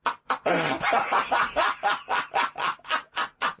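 A man's deep, throaty belly laugh: a long run of quick, breathy gasps of about four to five a second.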